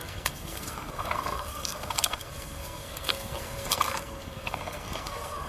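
A group of capybaras eating bamboo leaves: crunching and leaf rustling with scattered clicks, mixed with short chirping and clucking calls from the animals.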